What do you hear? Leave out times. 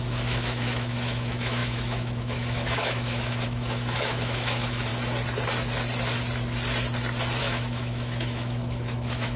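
Rustling and crinkling of wrapping and fabric as a fabric wall organizer is unpacked by hand, with scattered sharp crackles, over a steady low electrical hum.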